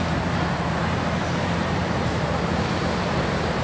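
Steady background noise with a low hum underneath, holding level with no distinct events.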